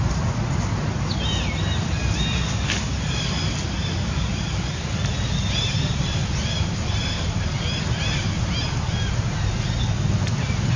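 Small birds chirping in quick runs of short, high notes for several seconds, over a steady low rumble.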